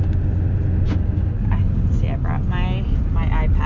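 Steady low rumble of road and engine noise inside a moving vehicle's cabin. A person talks briefly over it in the second half.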